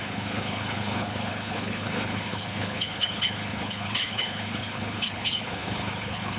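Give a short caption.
Hydraulic tyre press power unit running with a steady low hum.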